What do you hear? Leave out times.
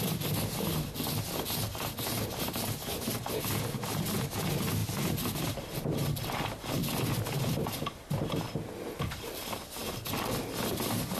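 Paint roller on a long handle rolling wet white paint over a large sheet of paper, a rasping rub that swells and fades with each stroke, with a few short breaks.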